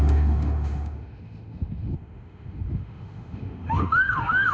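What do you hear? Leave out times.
A fire engine's engine runs heavily as it pulls out. After a break, an emergency pickup truck's siren yelps fast and steadily.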